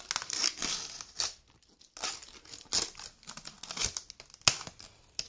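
Plastic wrapping crinkling and tearing as it is pulled off a graphics card, in irregular crackles and rips with brief pauses and one sharp snap late on.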